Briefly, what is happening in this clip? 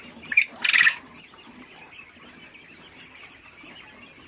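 Coturnix quail calling from their cages: six loud, short calls spread through, one of them longer and lower, over a steady background of quieter chirping and rustling from the flock.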